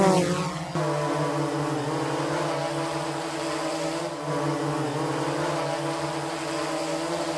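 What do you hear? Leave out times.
Quadcopter drone's propellers buzzing in a steady, layered hum.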